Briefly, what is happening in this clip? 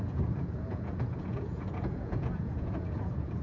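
15-inch-gauge passenger carriage rolling along the track: a steady low rumble of wheels on rails with scattered clicks and knocks.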